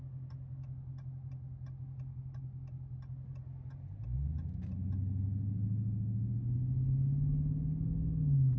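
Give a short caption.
2021 Dodge Scat Pack's 6.4-litre HEMI V8 idling steadily.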